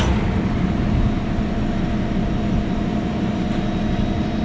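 A sharp click as the power to a refrigerated prep table is cut, and the compressor's loud hum, laboring against high head pressure from a liquid line restriction at the expansion valve, drops away within the first second. A steady low rumble remains.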